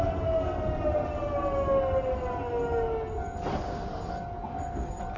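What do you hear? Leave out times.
Kintetsu 1020-series electric train on the move, its inverter-motor whine falling steadily in pitch as the train slows, with a steady higher hum alongside over low running rumble.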